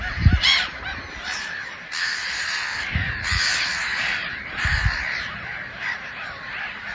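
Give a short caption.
A colony of black-headed gulls calling without pause, many calls overlapping. Occasional low thumps.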